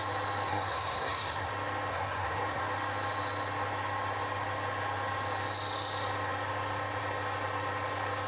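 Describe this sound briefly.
Sherline micro lathe running steadily while a carbide-insert boring bar cuts the inside of a bronze bush, a steady motor hum with short high squeaks coming and going.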